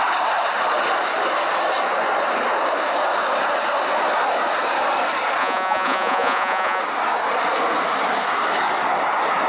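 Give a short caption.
Loud, continuous jet noise from a Eurofighter Typhoon's twin turbofan engines as the fighter flies overhead.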